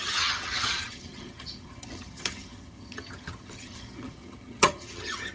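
Sheet-metal top cover of a mini audio amplifier being worked off its chassis by hand. There is a soft rubbing scrape at first, then a few faint clicks, and a sharp metal knock near the end as the cover comes free.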